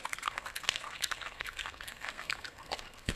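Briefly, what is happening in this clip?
A Pembroke Welsh Corgi biting and chewing raw red cabbage leaves: a fast, irregular run of crisp, wet crunches.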